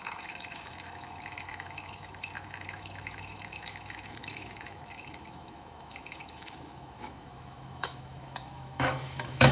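Espresso poured in a thin trickle from an aluminium stovetop moka pot into a ceramic mug, a faint dripping, splashing sound. Near the end come a couple of louder clacks.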